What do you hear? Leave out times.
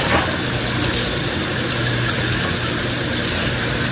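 A steady rushing noise over a low hum, like water running or a fan.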